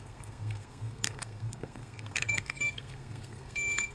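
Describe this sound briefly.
Multimeter continuity tester beeping as its probe tips are pressed onto the switch's copper contacts.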